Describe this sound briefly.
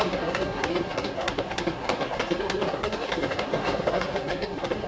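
Steam locomotives.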